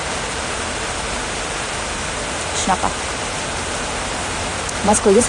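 A steady, even hiss throughout, with a woman's voice briefly about halfway and again near the end.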